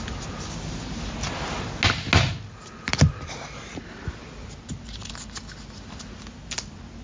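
Trading cards and their packaging being handled at the table: two loud sharp snaps a little over one and a half seconds in, a softer one about a second later, then scattered light ticks.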